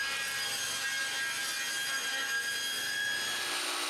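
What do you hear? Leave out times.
Table saw running and ripping a long board lengthwise, a steady motor whine under the cutting.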